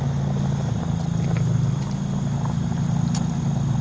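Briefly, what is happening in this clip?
Pot of noodles at a boil over a wood fire in a Bushbox XL twig stove: a steady low rumble, broken by a few sharp clicks and knocks.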